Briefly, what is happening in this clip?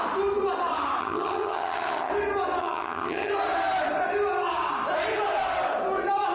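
A group of male voices chanting and shouting together, a short call repeated over and over in a steady rhythm as they dance.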